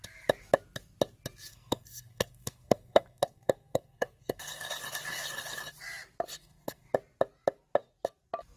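Wooden pestle pounding cumin seeds in a stone mortar, sharp knocks at about four a second. The pounding breaks off for about a second of rasping noise halfway through, then resumes.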